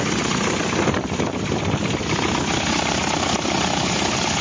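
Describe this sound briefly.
Ultralight aircraft engine and propeller running loud and steady at high power, heard on board with wind noise during the takeoff run.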